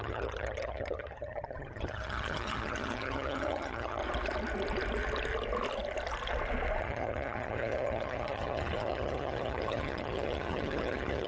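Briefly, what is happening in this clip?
Water rushing over a camera held underwater from a moving dinghy, with the dinghy's outboard motor droning through the water.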